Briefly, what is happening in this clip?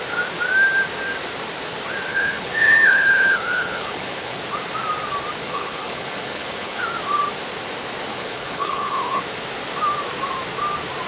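Shallow river rushing steadily over rocks in rapids.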